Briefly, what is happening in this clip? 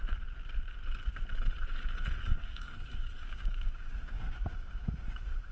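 Mountain bike descending a rocky dirt trail: wind buffeting the camera microphone, tyres rumbling and the bike rattling and knocking over rocks and roots, under a steady high buzz.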